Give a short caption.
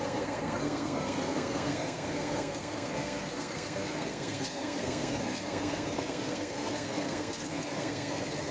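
Hazelnut stone-and-soil separating machine running steadily: its electric motors and blower fan give a constant hum over a rush of air.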